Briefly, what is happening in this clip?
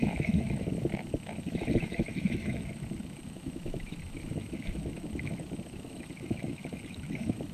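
Underwater camera sound: muffled water sloshing and rumbling against the housing, with many small irregular knocks and a thin steady high tone.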